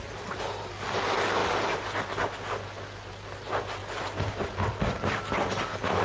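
Close rustling of fabric and handling noise, with a swell of rustle about a second in and a quick series of sharp knocks and clicks in the last two seconds, over a low steady hum.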